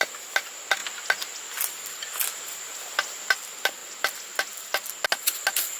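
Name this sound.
chopping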